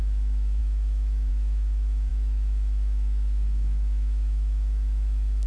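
Steady low electrical hum picked up by the microphone, one unchanging low tone with its even overtones. Two faint, brief low sounds come near the start and about three and a half seconds in.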